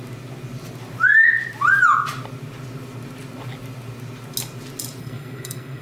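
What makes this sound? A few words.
parrot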